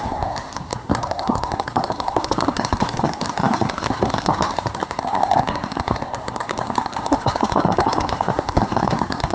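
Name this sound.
paintball marker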